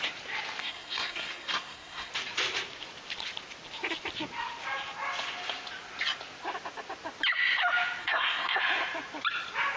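Young squirrel-dog puppy barking and yipping at a squirrel held in a tube, in short high calls that come louder and closer together near the end.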